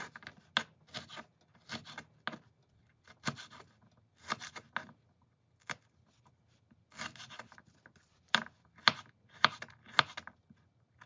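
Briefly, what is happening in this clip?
Kitchen knife slicing through crisp Chinese kale stems on a wooden chopping board.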